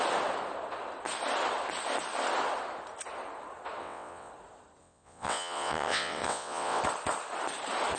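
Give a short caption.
A string of handgun shots, a dozen or more, irregularly spaced.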